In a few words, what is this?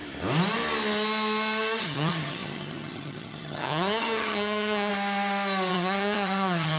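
chainsaw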